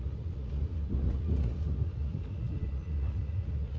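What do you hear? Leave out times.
Steady low rumble of a moving passenger train heard from inside the carriage, with a few faint knocks from the running gear.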